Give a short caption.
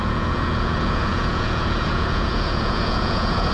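Rental go-kart engine running at race pace, its pitch sliding up and down as the kart speeds up and slows, over a constant heavy rumble.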